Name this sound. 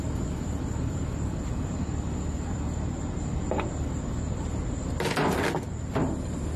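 seasoning shaker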